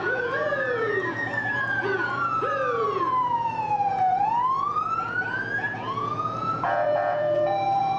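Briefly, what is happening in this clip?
Several emergency-vehicle sirens sound at once from fire and ambulance vehicles, over the low running of their engines.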